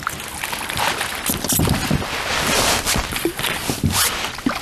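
Knocks, clicks and rustling as a landing net and fishing gear are handled against a plastic kayak's hull, with the loudest thumps about a second and a half to two seconds in.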